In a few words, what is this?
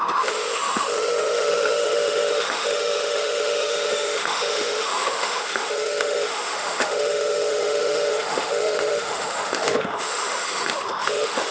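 RC model motor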